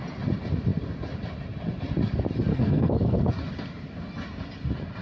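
Passenger train running away down the line, its wheels clattering over the rails in an irregular low rumble that fades toward the end.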